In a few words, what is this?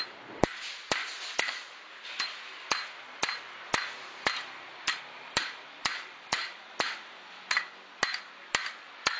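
hammer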